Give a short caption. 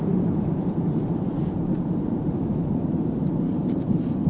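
Restyled Peugeot 508 driving, heard from inside the cabin.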